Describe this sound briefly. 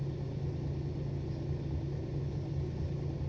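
Steady low drone of a 2006 Mercedes-Benz Citaro O530 city bus's diesel engine, heard from inside the passenger cabin, with no change in engine speed.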